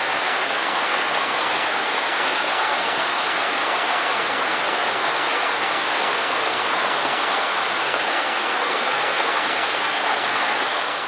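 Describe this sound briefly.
Mountain stream rushing over rocks in small cascades.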